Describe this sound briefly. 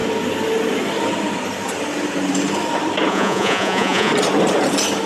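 SANY hydraulic crawler excavator's diesel engine running steadily under load, with irregular crunching and clattering of broken stone scraping against the steel bucket as it digs and loads.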